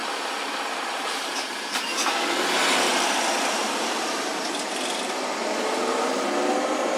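City street traffic heard from a moving car: steady road and engine noise, with a couple of sharp clicks about one and a half seconds in and a vehicle's engine rising in pitch as it speeds up over the last few seconds.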